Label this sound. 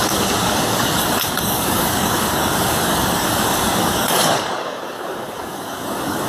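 rifle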